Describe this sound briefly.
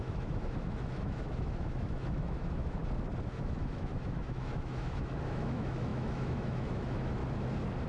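Small center-console boat running on the water with its Yamaha outboard: wind buffets the microphone over the outboard's steady drone and the rush of the hull through the water.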